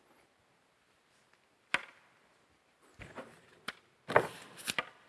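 A few sharp taps and knocks in a quiet room: a single one about one and a half seconds in, then a quick cluster of them near the end, the loudest about four seconds in.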